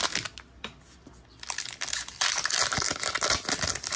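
Plastic foil wrapper of a Donruss basketball card pack being torn open and crinkled by hand. A short burst of crackling comes at the start, then a brief pause, then a longer stretch of crinkling.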